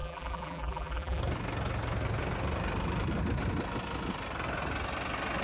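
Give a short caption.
Diesel engine of a Mahindra Arjun Novo 605 DI tractor running as it drives past close by with its mounted plough.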